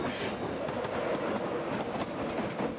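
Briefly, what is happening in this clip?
InterCity 225 train, a Class 91 electric locomotive with Mark 4 coaches, rolling slowly out of the station with a steady rumble of wheels on rail and repeated knocks over joints and pointwork.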